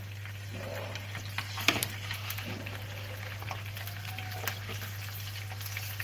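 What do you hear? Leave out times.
Parboiled chicken pieces sizzling and crackling in shallow cooking oil in a nonstick frying pan as more pieces are added with chopsticks, with scattered sharp pops. A steady low hum runs underneath.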